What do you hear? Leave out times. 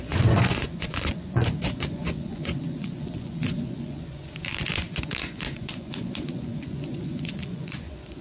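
A captured cicada buzzing in loud, rattly bursts while a katydid eats it: the distress buzzing of a struggling cicada.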